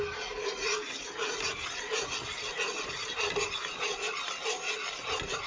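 Metal spoon scraping and stirring around a stainless steel pot of boiling, foaming dandelion sugar syrup, in a steady rhythm of about two to three strokes a second over the fizz of the bubbling syrup. The syrup is being boiled down into thick dandelion 'honey'.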